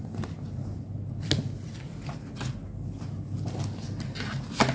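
Paper postcards and a paperback manga volume being handled and shuffled: soft paper rustling with a few light flicks and taps, the sharpest a single tap near the end.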